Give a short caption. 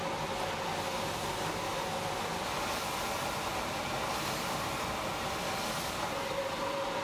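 Steady roar and constant hum of a commercial kitchen's large gas-fired cooking kettle while sliced zucchini is stir-fried in it.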